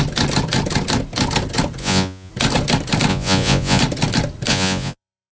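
Typewriter keys typing in a quick run of clacking keystrokes. The typing breaks off briefly about halfway through and resumes with one louder strike, then cuts off about a second before the end.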